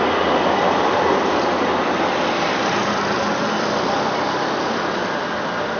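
A tram passing close by on its rails, its running noise loud and gradually fading as it moves away.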